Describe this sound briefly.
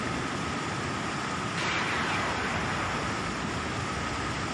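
Fast-flowing muddy floodwater rushing past, a steady loud noise of churning water.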